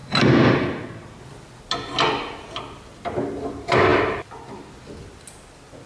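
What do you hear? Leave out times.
Rusty pivot of an antique cast-iron bread cutter: the rusted blade arm creaks and clanks as it is worked on its seized joint, with metal clinks of spanners on the rusted pivot nut.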